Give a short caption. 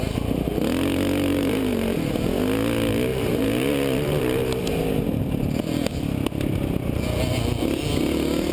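Dirt bike engine heard from on the bike as it is ridden round a motocross track.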